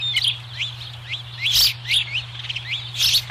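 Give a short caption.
Songbirds chirping and calling, with many short chirps overlapping throughout and an occasional downward-sliding whistle. A steady low hum runs underneath.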